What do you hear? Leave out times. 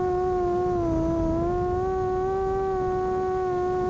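DRQ250 Mini-D quadcopter's motors and propellers whining in flight, heard from a camera on the quad itself.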